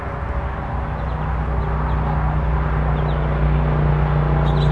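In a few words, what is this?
bird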